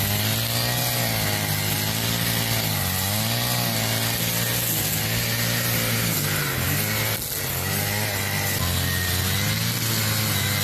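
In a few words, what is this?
brushcutter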